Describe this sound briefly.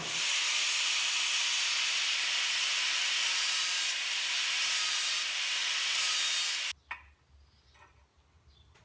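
Angle grinder grinding small steel pieces: a steady, hissy grind.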